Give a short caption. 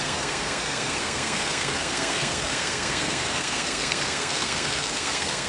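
Steady rain falling, an even hiss of water with no breaks.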